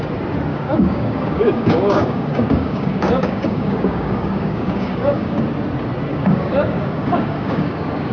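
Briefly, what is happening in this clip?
Irregular footsteps and knocks on wooden stairs as a person and a leashed puppy climb, over faint background chatter of voices.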